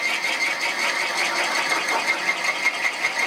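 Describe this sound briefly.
Valve-guide cutting tool spinning in a Serdi head machine, cutting the new guide and cast-iron guide boss of a Pontiac 455 cylinder head at the same time: a steady metal-cutting noise with a fast, even chatter.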